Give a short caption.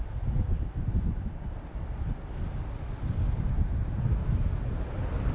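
Wind buffeting the microphone of an action camera riding a bicycle through city traffic: a steady low rumble.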